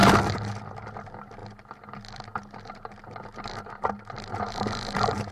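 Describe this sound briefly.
Icaro 2000 RX2 hang glider's aluminium frame and control-bar wheels rattling and clicking as the glider is walked over rough ground.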